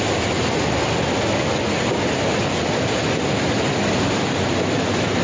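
Steady, loud rush of flowing water from a waterfall-fed stream.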